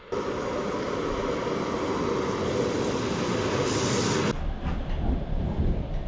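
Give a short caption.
Passenger train, heard from the platform and from inside a carriage: a steady low rumble of the train running.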